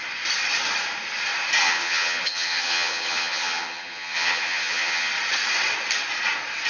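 Stainless-steel rolling ball sculpture running: 1-inch glass marbles clicking and clinking against each other and the stainless wire track as they queue into the motorized roller chain lift, with the steady running of the chain lift underneath. A faint high ring sounds briefly about two and a half seconds in and again near the end.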